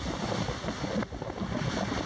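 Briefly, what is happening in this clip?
Wind buffeting the microphone over the rush of breaking waves along a sailing yacht's hull in heavy seas.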